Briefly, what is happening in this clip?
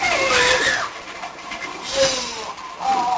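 A person's voice making drawn-out, wordless vocal sounds, several calls that rise and fall in pitch, with short gaps between them.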